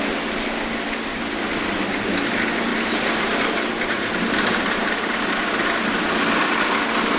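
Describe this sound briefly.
A boat's engine running at a steady low hum under a haze of water noise, slowly growing louder.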